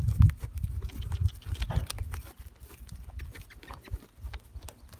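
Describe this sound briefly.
A horse moving over grass with a bareback rider, giving scattered hoof knocks and thuds.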